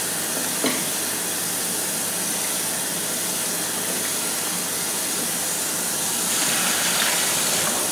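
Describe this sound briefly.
Kitchen tap running into a sink to rinse the salt out of soaked daikon and carrot for pickles.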